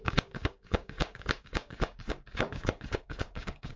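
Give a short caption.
Oracle cards being handled and shuffled by hand. It starts with a few scattered bursts of handling.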